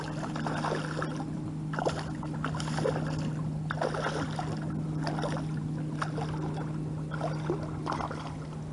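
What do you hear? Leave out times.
A hooked white crappie thrashing at the surface of shallow lake water, with a run of irregular splashes, over a steady low hum.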